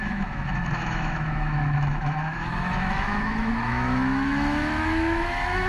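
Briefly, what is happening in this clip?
Motorcycle engine heard from on board at racing speed, with steady wind rush.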